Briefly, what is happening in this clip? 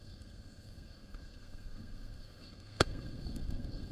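Wood campfire crackling.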